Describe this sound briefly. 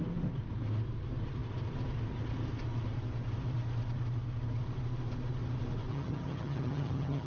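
Diesel car engine and road noise heard from inside the cabin while driving at speed.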